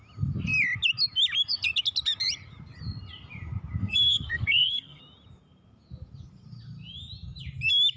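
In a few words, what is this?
magpie-robin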